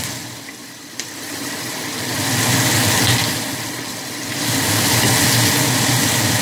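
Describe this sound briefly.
Chopped onions sizzling in oil in a nonstick frying pan while being stirred with a wooden spoon, with a few sharp clicks.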